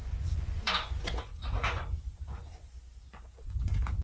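A few faint knocks and clanks from a galvanised steel field gate being test-fitted on its hinge hooks, with wind noise on the microphone throughout.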